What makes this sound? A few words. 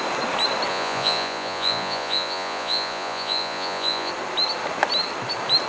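bird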